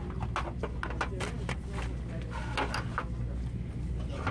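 Glass candle jars and their domed glass lids clinking and tapping as a hand sorts through them: a scattered series of sharp clicks, the loudest just under three seconds in.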